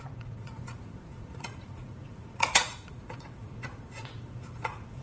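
Thin metal can rim being bent over with a slotted wooden bend gauge: a few light clicks and crinkles of the metal, the sharpest about two and a half seconds in. A steady low hum sits underneath.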